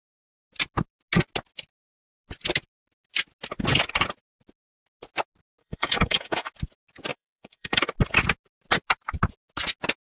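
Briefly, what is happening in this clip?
Irregular clicks and knocks of steel parts, bolts and washers being handled and fitted together as a painted steel carriage for an angle-grinder stand is assembled by hand, with short pauses between.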